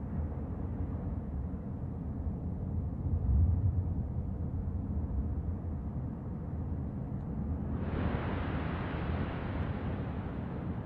Gáldar, Gran Canarai, hydrophones in the sand
hydrophones burried in the sand of ocean's shore